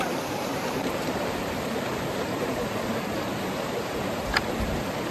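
Shallow river rushing over rocks and stones, a steady even noise. A single short click about three-quarters of the way through.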